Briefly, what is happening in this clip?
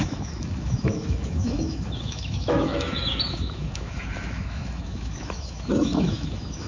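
Zwartbles ewes and two small dogs eating sheep feed at a trough, with scattered knocks and crunching from the feeding and an occasional short bleat.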